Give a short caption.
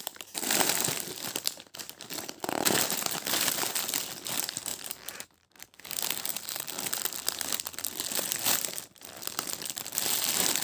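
Plastic snack packets crinkling and rustling as hands pull them open and handle them.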